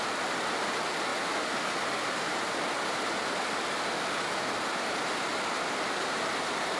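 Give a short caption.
The Devil's Throat, the biggest cataract of Iguazu Falls, pours down into its gorge with a loud, steady, unbroken rush of falling water.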